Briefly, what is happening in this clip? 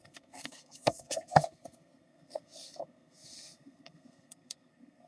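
Small plastic parts being handled and set down on a wooden desk.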